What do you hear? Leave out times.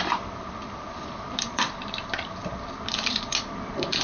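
Kitchen food-prep handling: a spoon taps and scrapes in a glass mixing bowl with scattered clinks.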